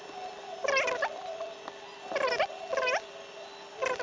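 Three short pitched calls whose pitch bends, like an animal's voice, about a second in, then twice more near the end, over a faint steady hum.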